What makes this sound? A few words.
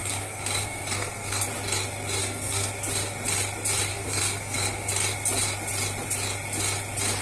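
potter's wheel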